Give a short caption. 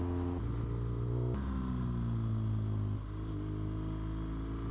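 BMW R1200GS boxer-twin engine under way, its revs rising and falling again and again as the bike accelerates, shifts and eases off, with a few abrupt steps in pitch. Wind rush over the microphone runs underneath.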